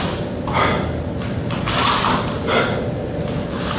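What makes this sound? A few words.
breathing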